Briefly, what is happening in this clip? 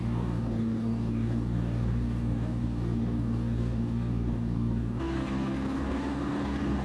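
Car engine idling steadily.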